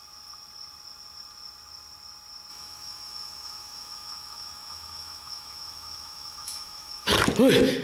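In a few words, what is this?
ambient whine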